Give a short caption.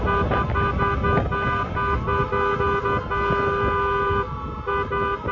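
Fire truck sirens wailing, several overlapping and rising and falling in pitch, over the rumble of engines.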